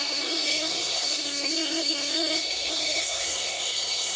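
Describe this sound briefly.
Ridgid cordless handheld leaf blower running steadily, blowing water off a freshly washed boat rub rail.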